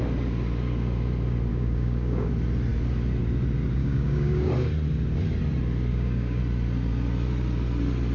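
Sport motorcycle engine running at low revs as the bike rolls slowly, steady throughout, with a brief rise and fall in revs about four and a half seconds in.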